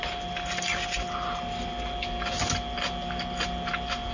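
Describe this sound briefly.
Scattered light clicks and taps over a steady faint hum.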